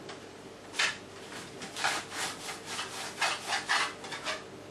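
Boilie dough being rolled back and forth by hand against a board: a quick series of rubbing strokes, about three a second.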